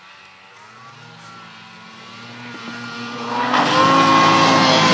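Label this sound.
snowmobile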